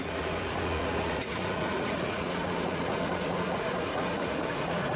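Cleaver chopping garlic cloves on a wooden chopping board: rapid knocks of the blade on the wood, several a second, with two sharper strikes near the start. A steady background noise runs underneath.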